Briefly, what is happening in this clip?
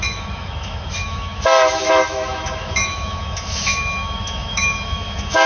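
Union Pacific SD70M-led freight train sounding its air horn in a horn show.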